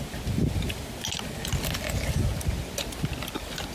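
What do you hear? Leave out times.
Small, sparse clicks and clinks of cooked snail shells being picked from a woven basket and knocking together.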